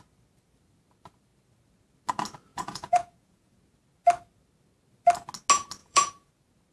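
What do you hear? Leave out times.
Sharp clicks from a large push-button accessibility switch, some with a brief ringing note, coming in five short groups of one to several clicks each. Each press steps the scanning crosshairs across the tablet screen.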